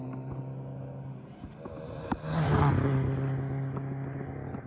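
Race cars passing on a track straight: one car's engine note holds steady and fades over the first second or so, then about two and a half seconds in a second car goes by closer with a rush of noise, its engine note steady until near the end.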